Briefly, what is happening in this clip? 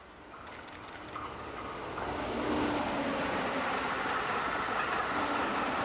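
Keihan 3000 series electric multiple-unit train passing through at speed.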